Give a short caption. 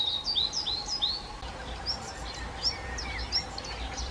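Young black redstarts calling: scattered sharp, very high ticks.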